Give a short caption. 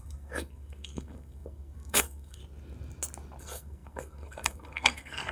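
Close-miked chewing of beef khinkali dumplings with sauce: wet, irregular smacks, squelches and mouth clicks.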